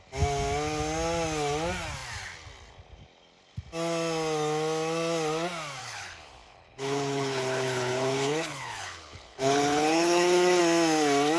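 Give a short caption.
Two-stroke chainsaw cutting the tops off cedar fence posts, several cuts in a row.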